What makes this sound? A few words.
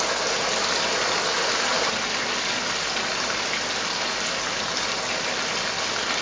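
frying oil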